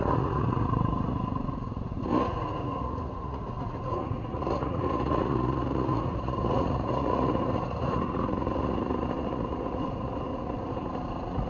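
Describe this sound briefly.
Dirt bike engine running and revving up and down on a rough forest trail.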